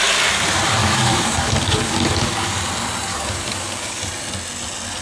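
N scale Atlas EMD E7 model diesel locomotive running on its track: the small electric motor and gears whir over a steady hiss of wheel noise, with a few clicks about two seconds in. The sound fades steadily as the locomotive slows.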